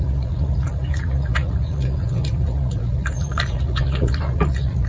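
Cat chewing wet cat food from a plate: soft, irregular wet clicks over a steady low hum.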